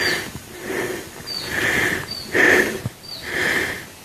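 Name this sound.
breathing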